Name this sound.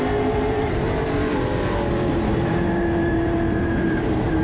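race car engine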